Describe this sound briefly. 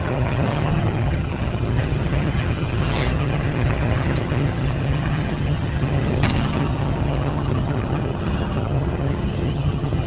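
Wind buffeting the microphone of a camera carried on a moving mountain bike: a steady rush of noise strongest in the low end, with the rolling bike's rattle and occasional sharp clicks.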